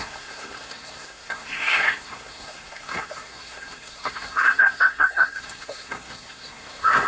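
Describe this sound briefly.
A frog calling at night.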